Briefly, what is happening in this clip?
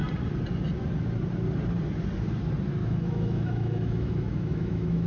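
A steady low mechanical rumble.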